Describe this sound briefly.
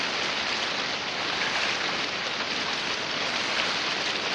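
A swollen, muddy river rushing over stones, a steady loud rush of water with brighter surges of splashing as someone wades through it thigh-deep.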